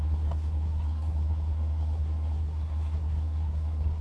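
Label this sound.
rumble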